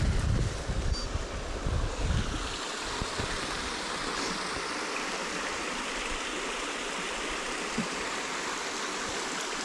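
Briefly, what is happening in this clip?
Stream water running steadily over rocks, a continuous rush.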